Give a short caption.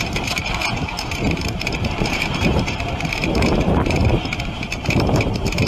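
Dog sled gliding over packed snow: a steady rumble and hiss from the runners sliding on the trail.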